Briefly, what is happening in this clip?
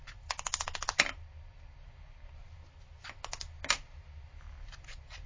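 Wooden rice spoon worked over the surface of a soft terracotta air-dry clay pot, giving a rapid scratchy ticking.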